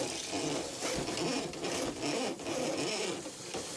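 Repeated rubbing and scrubbing strokes, about two or three a second: a mop or rag wiping black drain sludge off the floor.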